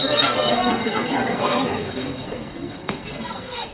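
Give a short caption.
Footballers' voices shouting and calling across an outdoor pitch.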